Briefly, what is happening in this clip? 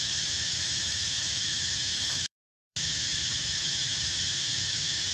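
Steady outdoor ambience.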